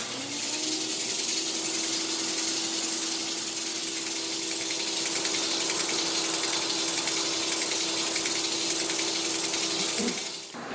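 Automatic metallographic grinding and polishing machine: its platen motor spins up at once to a steady hum, with a loud steady hiss of water and grinding as resin-mounted steel shot specimens are pressed onto the turning platen. Shortly before the end the motor winds down and the hiss stops suddenly.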